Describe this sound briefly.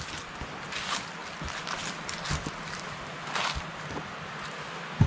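Footsteps through long grass and dry fallen leaves, an uneven run of soft rustling steps.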